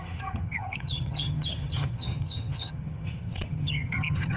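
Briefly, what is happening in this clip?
Ducklings peeping.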